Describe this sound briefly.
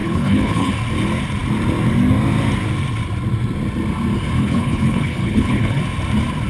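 ATV engines running at low revs, with revs rising and falling a few times as a quad bogged in a water-filled mud hole is worked.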